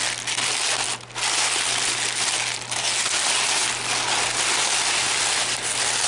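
Thin tissue paper crinkling and rustling as hands pull and crumple it open, with a brief pause about half a second in.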